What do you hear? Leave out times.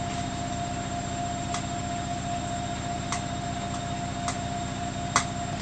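Scattered light clicks and taps, irregularly spaced, from a small brass model steam engine being handled on a workbench, over a faint steady hum.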